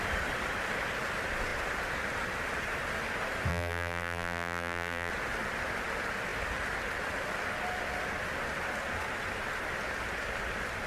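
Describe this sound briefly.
16mm film projector running a hand-scratched, painted celluloid film, giving a steady, even hiss.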